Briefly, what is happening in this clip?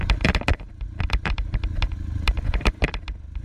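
Dirt bike engine running while it is ridden across bumpy grass.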